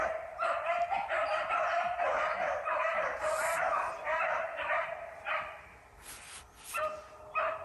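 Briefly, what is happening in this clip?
Beagles baying on a rabbit's track, a rapid run of barks that thins out, pauses briefly and resumes in shorter bursts.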